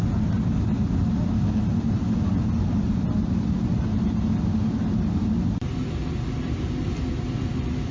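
Steady low drone of a jet airliner's engines heard from inside the cabin while it taxis at idle power. A bit after the middle the sound cuts abruptly to a slightly quieter drone of the same kind.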